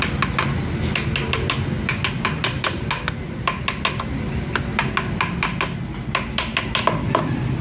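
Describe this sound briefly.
Sharp metallic clicks and clinks of hand tools on the bolts and housing of a Mitsubishi Strada's differential assembly, coming irregularly and often in quick runs of two or three, as the ring-and-pinion clearance is being adjusted. A steady low rumble sits underneath.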